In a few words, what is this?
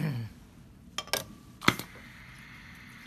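filling machine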